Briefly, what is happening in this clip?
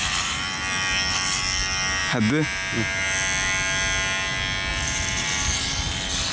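Cordless electric hair clippers running with a steady buzz while shaving hair close on the side of a head.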